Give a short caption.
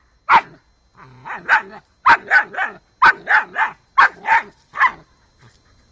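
German Shepherd puppy barking at a cat in sharp, high barks: two single barks.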